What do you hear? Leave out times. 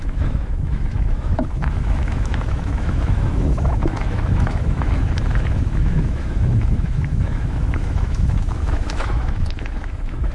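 Wind buffeting the microphone on a fast mountain bike descent down a stony forest trail, a steady low rumble with scattered clicks and rattles from the tyres and bike over the gravel.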